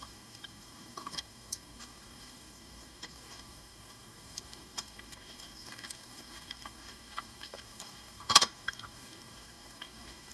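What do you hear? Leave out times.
Pakoras sizzling in hot oil in a frying pan, with metal tongs clicking and scraping against the pan as the fritters are turned.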